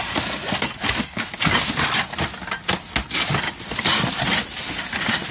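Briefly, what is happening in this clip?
A cardboard box being opened by hand: the flaps scrape and rustle, with irregular sharp crackles.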